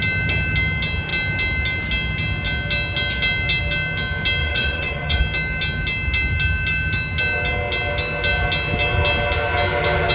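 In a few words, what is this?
train horn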